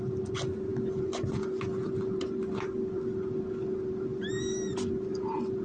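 A young kitten gives one short, high-pitched mew that rises and falls, about four seconds in. Before it come a few sharp clicks, and a steady low hum runs underneath.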